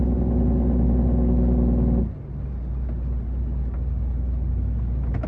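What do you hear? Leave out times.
International 9300 truck's diesel engine running with a steady low drone.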